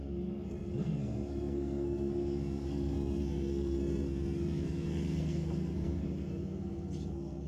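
Several motorcycle engines running as a line of bikes rides slowly past, growing louder midway as two sport bikes pass close by. The sound cuts out briefly just before the end.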